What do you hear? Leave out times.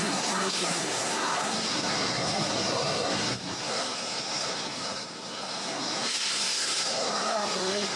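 Indistinct talking over a steady background rush.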